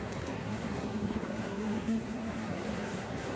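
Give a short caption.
Double-stack intermodal container train rolling past: a steady rumble of steel wheels on rail, with a steady low hum underneath.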